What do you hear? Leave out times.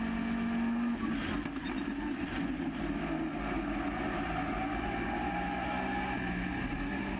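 Caterham 420R's four-cylinder engine pulling hard on a fast lap, heard from an onboard camera: its pitch climbs through each gear and drops back at the upshifts, several times. A steady wind rush from the open cockpit runs underneath.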